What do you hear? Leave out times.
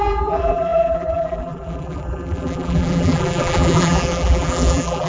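A pair of Class 47 diesel locomotives pass at speed with a train of coaches.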